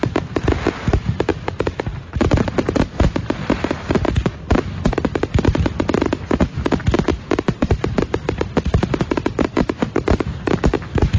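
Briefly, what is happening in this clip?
Portuguese festival fireworks finale.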